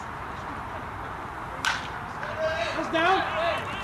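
A baseball bat hits a pitched ball with a single sharp crack a little under two seconds in, followed by players' voices calling out.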